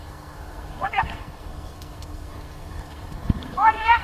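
A giant schnauzer giving short, high-pitched excited yelps in two quick bursts, about a second in and again near the end, with a soft thump just before the second burst.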